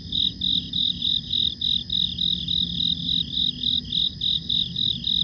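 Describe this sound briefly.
Chorus of night insects chirping, a high pulsed sound in an even, unbroken rhythm, over a faint low hum.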